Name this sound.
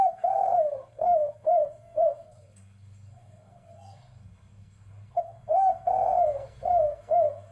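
dove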